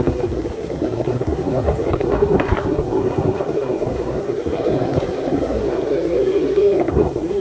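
Distant Boeing 737 MAX 8's CFM LEAP-1B jet engines running with a steady whine as the airliner rolls along the runway, under wind rumble on the microphone.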